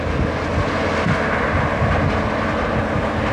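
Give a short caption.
Steady drone of a survey ship's engines and thrusters as it turns in place in the harbour.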